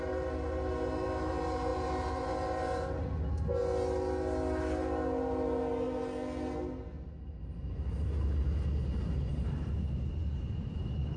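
A freight locomotive's air horn sounds a long continuous blast, a chord of several notes. It dips briefly about three and a half seconds in and cuts off about seven seconds in. After that the passing double-stack intermodal train rumbles by with a clatter of wheels on rail.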